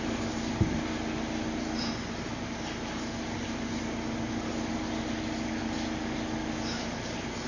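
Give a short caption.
Low steady hum of a home oxygen concentrator.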